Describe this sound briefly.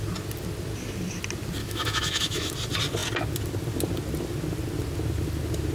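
Knife cutting raw meat on a wooden cutting board: short scraping strokes and scattered small clicks.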